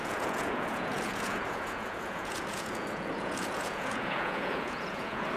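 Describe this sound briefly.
Jet airliner engines running: a steady, even noise with no clear tone and no changes.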